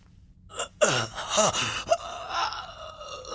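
A man sobbing with gasping breaths and broken, wordless cries, a few of them falling in pitch.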